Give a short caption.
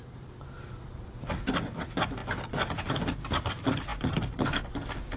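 Rapid clicking and rattling of plastic trunk trim in a 2016 Mustang GT as its screw-off plastic fasteners are worked loose by hand.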